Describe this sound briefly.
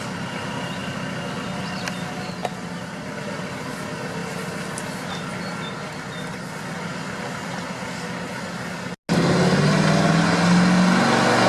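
Engines of off-road vehicles, a UAZ on big mud tyres and a GAZ-66 truck, running under load in deep mud.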